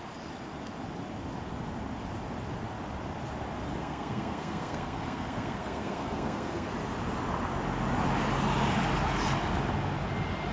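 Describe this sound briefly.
Airbus A320-family jet on final approach passing close overhead. Its engine noise builds steadily, peaks with a falling whine as it goes over.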